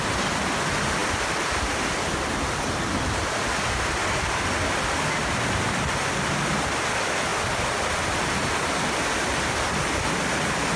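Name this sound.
river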